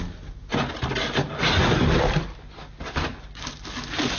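Cardboard box packaging being handled: a moulded pulp packing insert lifted out with irregular scraping, crunching and knocking, then plastic wrapping rustling near the end as the packed vacuum cleaner is gripped.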